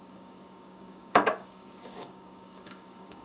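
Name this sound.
liquid pouring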